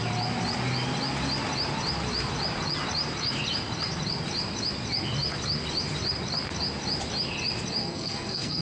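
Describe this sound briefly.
Outdoor morning ambience of birds calling.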